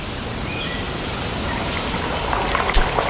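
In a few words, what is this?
match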